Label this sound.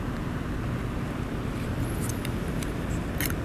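walking robot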